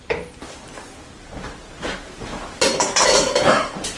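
Kitchen utensils and dishes clinking against each other: a faint click early, then a quick run of sharp clinks and knocks about three seconds in.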